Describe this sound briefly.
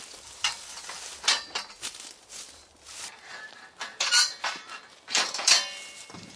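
Steel scaffolding parts clanking and clinking as the frames, cross braces and screw-jack leveling feet are handled and fitted together: irregular metal knocks, a few of them ringing briefly.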